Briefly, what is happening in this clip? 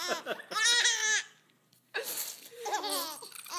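Baby laughing hard and continuously in long bouts of high-pitched giggles, each bout broken by a short pause for breath.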